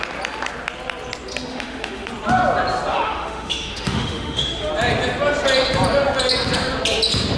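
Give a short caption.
Gymnasium sound of a high school basketball game: voices of players and spectators echoing in the hall, and a basketball bouncing on the hardwood floor.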